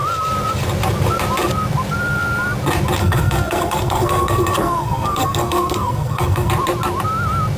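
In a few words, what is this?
paintbrush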